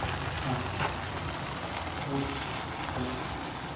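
Slotted wooden spatula stirring and scraping grated carrots cooking in milk and sugar in a metal pan, over a steady faint sizzle; the mixture is wet with the melting sugar.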